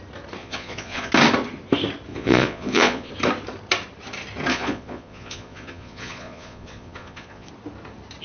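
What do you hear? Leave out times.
Clattering knocks as a CRT TV's circuit board and plastic chassis are handled and turned over.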